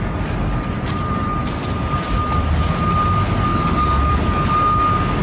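A heavy engine running on a city street, slowly growing louder: a low rumble with a steady high whine over it.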